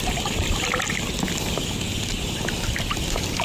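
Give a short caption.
Shallow seawater sloshing and trickling in small irregular splashes around a wading angler, with a steady wind rumble on the microphone.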